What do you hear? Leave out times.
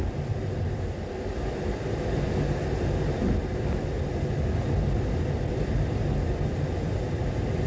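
Steady low rumble of a car driving along a city street: road and engine noise from the moving car.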